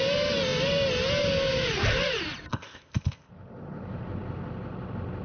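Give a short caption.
FPV quadcopter's brushless motors spinning 5-inch props (HypeTrain 2207 2450KV motors with Gemfan 5144 propellers on 4S) whining, the pitch wavering with throttle.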